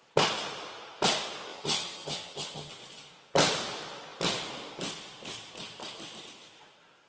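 Barbell loaded with rubber bumper plates dropped from overhead onto a rubber gym floor. It hits with a loud bang and bounces, the bangs coming quicker and fading. A second heavy bang a little over three seconds later sets off another run of fading bounces.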